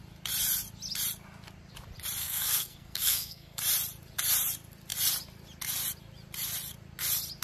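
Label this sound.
scrubbing brush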